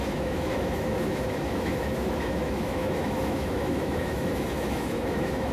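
CPTM Série 4400 electric multiple unit running on the rails: a steady traction-motor whine held at one pitch over continuous wheel-and-rail rumble.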